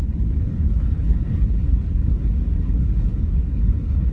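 Passenger airliner taking off, heard from inside the cabin: the engines make a loud, steady, deep rumble.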